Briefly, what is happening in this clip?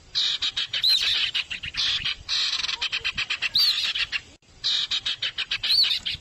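Recorded calls of a female common iora (sirtu/cipoh) played as a bird lure: dense, rapid chirps and short falling whistles, repeated with only brief gaps.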